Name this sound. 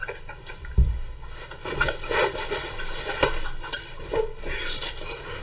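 handling noise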